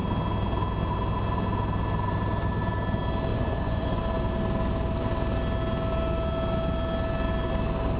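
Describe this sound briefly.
Steady engine drone heard from inside a small sightseeing aircraft's cabin, holding one even pitch with several steady tones over a low hum.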